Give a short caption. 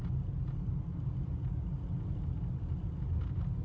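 Inside a moving car on gravel and rough country roads: a steady low rumble of tyres and engine.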